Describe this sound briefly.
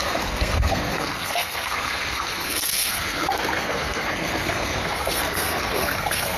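Shallow creek water trickling faintly and steadily.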